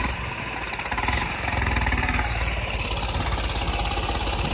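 Tractor diesel engine running under load, growing louder over the first two seconds and then holding steady with a rapid, even firing beat.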